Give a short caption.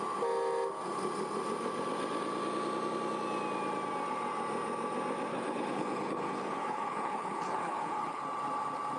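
Radio-controlled Komatsu wheel loader working: its engine sound revs up and down again and again, over a steady high whine.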